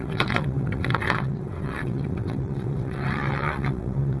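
Fingers handling a plastic model hull and its wiring: a few light clicks and taps in the first second and a half, then a short scraping rustle about three seconds in, over a steady low hum.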